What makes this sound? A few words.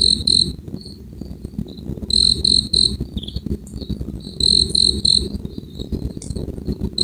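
insect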